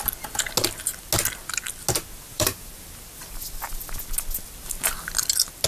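Sharp, irregularly spaced taps and clicks, about a dozen, with a quick cluster a little past the middle.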